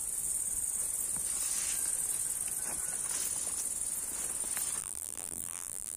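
Meadow insects chirring in a steady, high-pitched drone that breaks off briefly about six seconds in, with faint soft swishes of grass brushing past in the middle.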